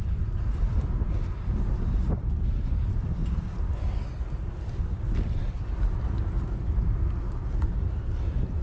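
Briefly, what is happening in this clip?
Wind buffeting the microphone while riding, a steady loud rumble with vehicle noise underneath.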